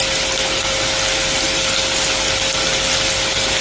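Chopped garlic sizzling in hot oil in a non-stick kadhai: a steady hiss with scattered small crackles.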